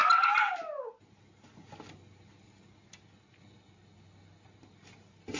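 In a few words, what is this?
cat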